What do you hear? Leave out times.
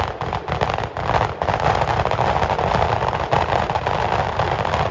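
Sicilian ground firecracker battery going off as a rapid, continuous chain of bangs.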